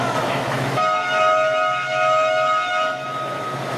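A gym's electric game horn sounding one steady, flat blast of about two seconds, starting suddenly about half a second in, over crowd chatter in the hall.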